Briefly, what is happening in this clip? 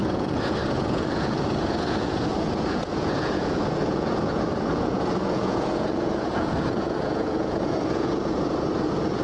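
Rental go-kart engine running steadily under the driver, heard from on board the kart, its pitch wavering a little as the throttle changes through the corners, over a steady rush of noise.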